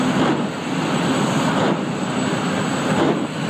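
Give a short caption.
Jet dragster's turbine engine running loud and steady, a rushing roar with a thin high whine over it, swelling and easing in irregular surges.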